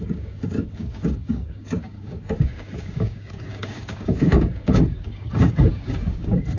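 Adjustable spanners clicking and knocking on a pipe compression fitting as it is done up. The taps come irregularly, get louder and closer together about halfway through, with a sharp knock near the end.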